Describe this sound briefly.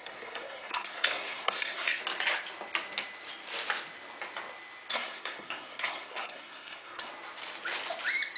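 Cardigan Welsh Corgi puppies' claws clicking and pattering on a tile floor as they scramble in play.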